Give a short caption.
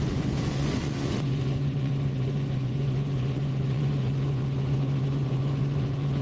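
Helicopter engine and rotor noise heard from inside the cabin: a steady low hum at a constant pitch over a rushing bed, with abrupt jumps in tone a few times.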